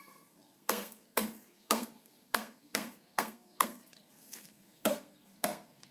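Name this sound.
stone knocking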